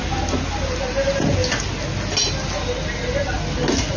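Besan bhaji deep-frying in hot oil in a kadhai, a steady faint sizzle. Four sharp clinks of metal spoons against the pan and bowl cut through it, the two loudest in the first half.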